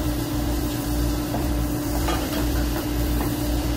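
Butter foaming and sizzling in a stainless frying pan around a frying egg, with a steady hum underneath. A metal spoon clinks lightly against the pan about two seconds in.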